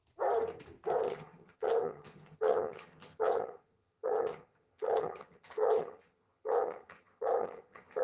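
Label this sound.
dog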